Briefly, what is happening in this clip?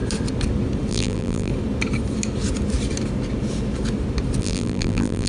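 Wooden double-pointed knitting needles clicking lightly against each other while chunky yarn is knitted, with soft rubbing of yarn and hands between the clicks.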